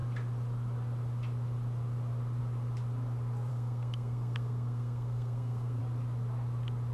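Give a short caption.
Steady low hum at an even level.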